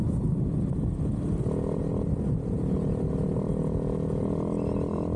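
Motorcycle on the move: wind rumble on the microphone over the engine's drone. About one and a half seconds in, a steady engine tone comes through clearly as it holds an even speed.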